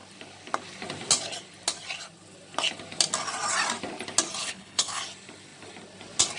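Flat metal spatula scraping and knocking against a metal kadai as sliced potatoes and tomatoes are stirred while they fry in oil, with a light sizzle underneath. The strokes come unevenly, roughly once a second, with a longer scrape midway.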